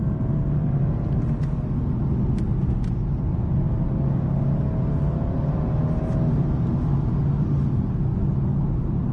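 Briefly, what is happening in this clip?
2022 BMW 230i's turbocharged four-cylinder exhaust and road noise while cruising, heard from the rear of the car: a steady low drone.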